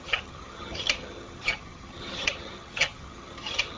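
Throttle plate and linkage of an old carburetor from a 1940 Chevy truck's six-cylinder engine being worked back and forth by hand, giving about six sharp metallic clicks, roughly one every two-thirds of a second. It still moves freely.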